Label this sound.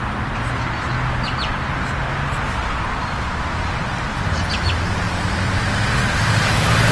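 car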